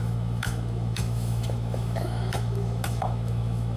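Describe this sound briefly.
Putty-like mint slime being pressed and folded by hand, giving about a dozen short, sharp clicks and pops at irregular intervals, over a steady low hum.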